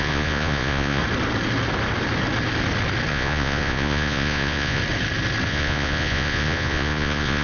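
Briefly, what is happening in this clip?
Onboard sound of a champ kart's single-cylinder four-stroke clone engine running steadily at racing speed, loud and unbroken, with other karts' engines close by.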